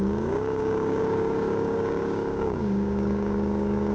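Remanufactured 5.7 L HEMI V8 in a Dodge Ram 1500 pickup under throttle on the road. The engine note climbs quickly at the start and holds steady, then drops sharply to a lower steady pitch about three seconds in.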